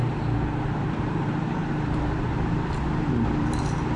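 Steady, loud rushing noise with a low drone underneath, and a few faint high clicks near the end.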